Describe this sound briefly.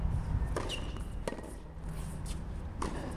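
Tennis rally on a hard court.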